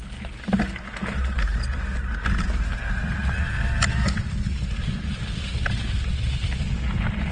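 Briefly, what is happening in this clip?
Wind rushing over the microphone and knobby tyres rolling over gravel as an e-mountain bike descends a forest trail at speed, with scattered clicks and rattles from stones and the bike.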